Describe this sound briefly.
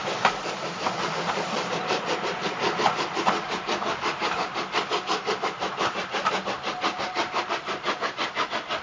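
Steam train passing: LMS Jubilee 4-6-0 No. 45596 Bahamas working hard with a quick, steady exhaust beat and steam hiss, with its coaches clattering along the rails as it goes by.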